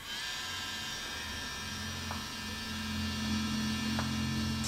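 EMAX 2204 brushless miniquad motor, no propeller fitted, spun up from the Cleanflight motor test. It gives a steady high whine over a low hum that starts just after the beginning, then steps up in pitch and loudness near the end. The motor is being checked for bell imbalance and judged pretty good.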